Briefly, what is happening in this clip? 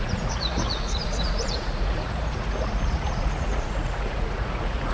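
River current flowing steadily over a rocky bed.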